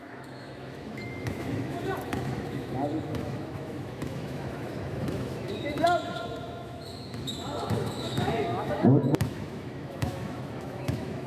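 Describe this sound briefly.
Basketball dribbled and bouncing on a hard indoor court during play, echoing in a large hall, with men's voices calling out at times.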